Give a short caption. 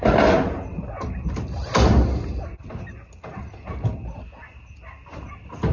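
Cordless battery-powered nail gun firing nails into wood framing lumber: three sharp shots.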